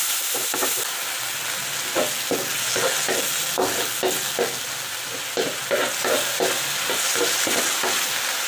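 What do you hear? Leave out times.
Sliced onion and tomato sizzling in hot cooking oil, stirred with a wooden spatula that clicks and scrapes against the pan.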